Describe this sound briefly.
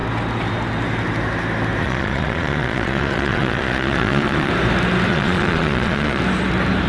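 Car engine and road noise heard from inside the cabin while driving.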